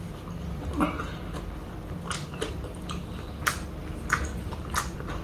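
Close-miked chewing of a mouthful of chicken sisig, with about eight sharp wet mouth clicks spread through it.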